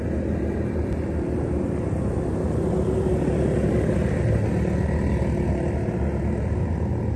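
Quad bike (ATV) engines running as several riders drive around a sand track, a steady drone that grows a little louder about halfway through as two quads pass close by.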